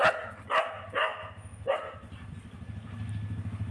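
A dog barking four times in the first two seconds, short sharp barks at people passing on the road beyond the gate. A low steady rumble follows in the second half.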